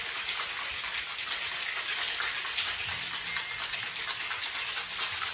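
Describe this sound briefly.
Ice and liquid rattling and sloshing in a cocktail shaker shaken hard and fast, a steady dense clatter that goes on without a break.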